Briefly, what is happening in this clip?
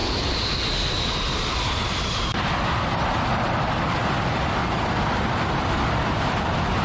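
F/A-18 Super Hornet jet engines running at high power on a carrier's catapults: a loud, steady roar with a high turbine whine that glides up and down.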